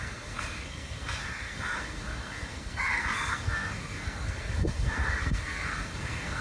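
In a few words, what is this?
crow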